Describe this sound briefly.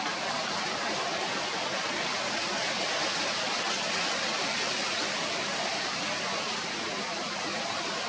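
Steady forest background hiss, even and unchanging.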